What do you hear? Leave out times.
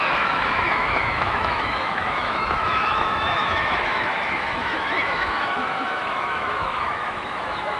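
Stadium crowd cheering and screaming, with many high shouts and whoops over a steady roar. It slowly dies down.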